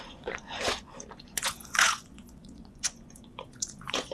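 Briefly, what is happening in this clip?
Close-miked crunching bites and chewing of a deep-fried Korean corn dog, its crisp coating crackling in many short crunches.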